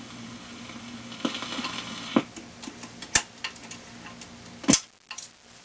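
Admiral record player with the 78 finished playing: a low steady hum and surface hiss, broken by several irregular sharp clicks and knocks, the loudest a double click about four and a half seconds in.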